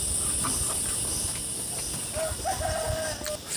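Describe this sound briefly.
Close eating sounds as fingers work rice and meat and he chews, over a steady high insect drone.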